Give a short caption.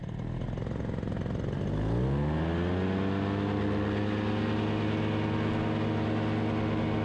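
Paramotor trike engine and propeller revving up hard.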